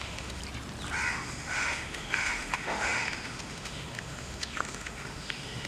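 A crow cawing four times in quick succession about a second in, over scattered wet clicks of a dog chewing raw chicken.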